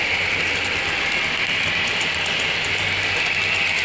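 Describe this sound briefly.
N-scale model train running along the track, heard from a camera carried on the train: a steady whirring hiss with faint light clicks.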